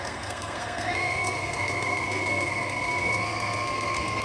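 KitchenAid Classic Plus stand mixer running, mixing oats into cookie dough, its motor giving a steady whine that grows a little louder about a second in.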